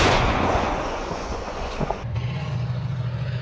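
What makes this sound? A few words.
howitzer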